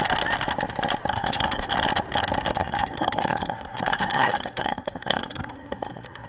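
Motorboat running at speed on a river: steady engine noise mixed with rushing water and wind buffeting the microphone.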